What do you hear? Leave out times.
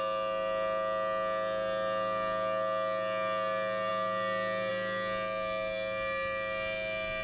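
Federal Signal Thunderbolt 1000T outdoor warning siren sounding its steady alert tone at full pitch, very loud, with the level swelling and easing a little as the rotating horn sweeps around.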